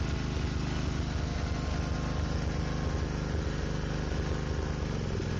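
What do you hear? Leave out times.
Makita G 3500R generator's four-stroke engine running loud and close, unevenly.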